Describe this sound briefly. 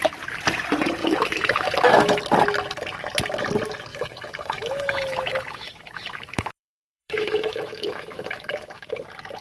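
Water splashing and pouring as sliced potatoes are rubbed clean by hand in a plastic tub of water under a running tap.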